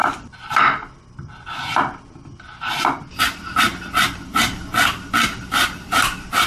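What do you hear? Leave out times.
Kitchen knife chopping vegetables on a wooden cutting board.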